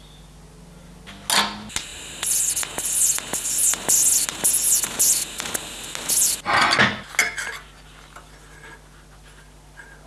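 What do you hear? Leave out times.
TIG welding arc from an Arccaptain 200P TIG welder.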